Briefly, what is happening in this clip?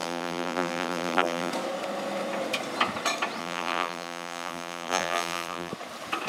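Small electric mine locomotive running slowly on narrow-gauge track.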